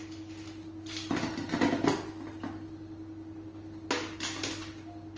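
A few short knocks and clatters of kitchen items being handled, a cluster about a second in and more near the end, over a steady low hum. No grinder is running yet.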